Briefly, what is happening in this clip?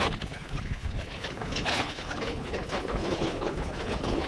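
Mountain bike rolling over loose gravel and rock, tyres crunching and the frame and parts rattling, with many small clicks and knocks.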